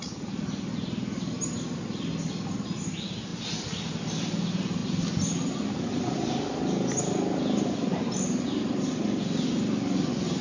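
Outdoor ambience: short, high bird chirps, each gliding down, repeat every second or two over a steady low rumble.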